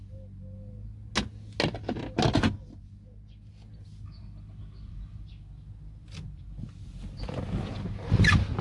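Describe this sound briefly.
Clicks and knocks from a car's fittings being worked, over a steady low hum.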